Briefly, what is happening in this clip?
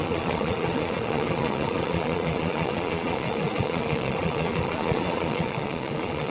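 Steel wheels of a railway wagon rolling along the rails, heard close up from under the wagon beside the wheelset.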